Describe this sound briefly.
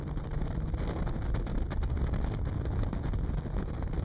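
Onboard sound of a 750 cc inline-four sport motorcycle at speed, its engine note rising and falling with the throttle through the bends, under heavy wind noise on the microphone.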